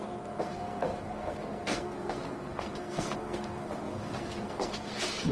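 Busy canteen background: scattered clinks and knocks of tableware and chairs over a steady low hum, with a brief noisy shuffle near the end.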